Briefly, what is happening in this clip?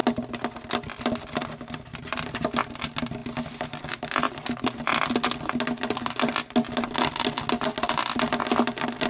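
Experimental improvisation on violas with added objects: a dense, uneven stream of quick clicks and taps over a steady low sustained tone.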